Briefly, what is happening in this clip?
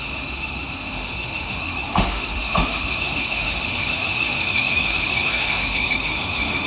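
Siemens Class 700 Desiro City electric multiple unit running into a station platform, with a steady high-pitched electric whine from its traction equipment.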